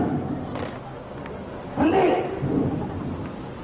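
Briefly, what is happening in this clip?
Loud shouting in a marching drill.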